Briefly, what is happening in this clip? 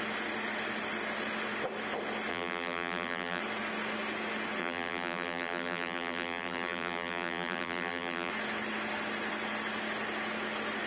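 Log band sawmill running and sawing lengthwise through a large hardwood log on its carriage.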